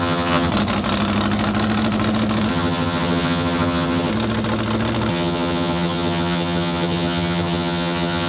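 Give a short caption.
Opens with a loud drag-racing engine pulling hard.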